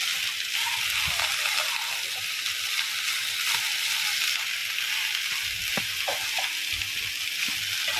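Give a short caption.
Chopped okra sizzling in hot oil in a non-stick pan, a steady hiss, while a wooden spatula stirs and scrapes through it now and then.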